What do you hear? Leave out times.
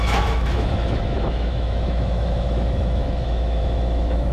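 Yanmar mini excavator's diesel engine running steadily under load, with a higher whine at times as the hydraulics work. Crumpled, fire-burned steel roofing sheets scrape, crunch and clatter as they are gripped and dropped into a metal scrap trailer.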